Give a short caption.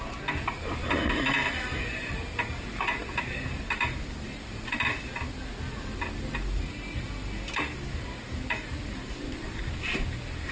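Irregular clicks and light knocks of kitchen items being handled, among them a microwave door being worked.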